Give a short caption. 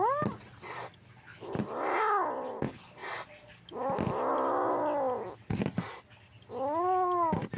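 A young feral kitten crying with loud, repeated meows: about eight calls that rise and fall in pitch, several of them rough and drawn out. Sharp clicks come between the calls.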